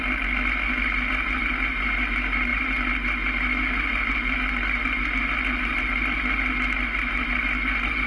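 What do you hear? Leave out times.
Honda Hornet's inline-four engine idling steadily in neutral at a standstill.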